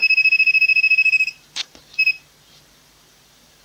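Aurora electromagnetic radiation detector pen beeping with a fast-pulsing high tone, set off by the electromagnetic field of a plugged-in phone charger. The tone stops about one and a half seconds in, then comes a click and one short beep a little after two seconds.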